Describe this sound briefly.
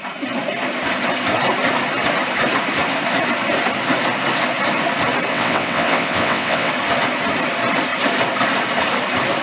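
Zanussi Electrolux 1200 washing machine taking in water: a sharp click.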